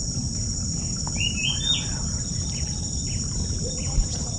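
Steady high-pitched drone of a tropical insect chorus, with a few short bird chirps about one and a half seconds in, over a low rumble. A brief low thump just after four seconds.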